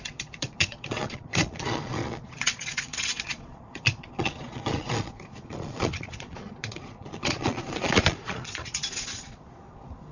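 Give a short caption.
Utility knife slicing through packing tape on a cardboard box, in a run of irregular scraping, tearing strokes.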